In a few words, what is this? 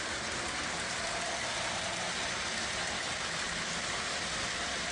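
toy train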